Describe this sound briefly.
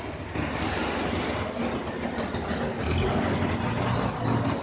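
A vehicle engine running, its low hum rising and falling unevenly, with a few sharp knocks.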